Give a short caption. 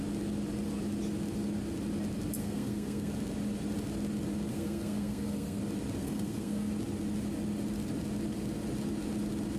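Steady cabin drone of an Airbus A319 on its landing approach, heard from a window seat over the wing: jet engine and airflow noise with a constant low hum.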